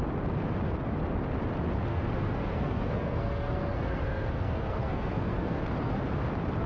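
Steady wind rushing over the camera's microphone during a descent under a parachute canopy. About two and a half seconds in comes a faint, drawn-out vocal call.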